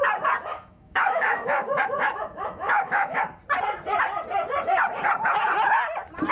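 Small black dog barking rapidly and repeatedly in quick runs of short barks, with brief pauses about half a second in and near three and a half seconds in.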